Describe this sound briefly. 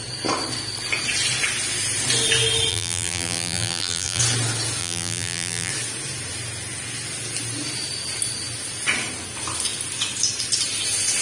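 Papads frying in oil in a steel wok, sizzling steadily.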